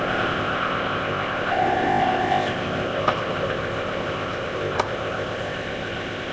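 LS compact tractor's diesel engine idling steadily, with a whine that comes and goes over it as the rear-remote hydraulic lever is worked to move the new hydraulic top link cylinder. A couple of light clicks near the middle.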